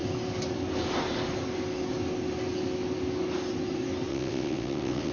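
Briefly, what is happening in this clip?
Giesen coffee roaster's cooling tray running just after the drop: the cooling fan drawing air through the fresh-roasted beans while the stirring arms sweep them round, a steady hum with a constant tone and the beans rustling.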